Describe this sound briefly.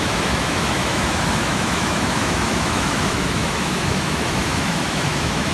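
Steady, loud rush of the Merced River's whitewater rapids tumbling over granite boulders below the Vernal Fall footbridge.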